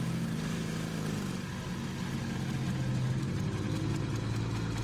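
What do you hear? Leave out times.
Vehicle engines running steadily at low revs, with small shifts in pitch.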